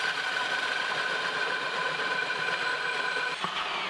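Ridgid 18V Octane brushless hammer drill spinning a hole saw through particleboard: a steady motor and gear whine with cutting noise. The whine shifts in pitch at a short click about three and a half seconds in.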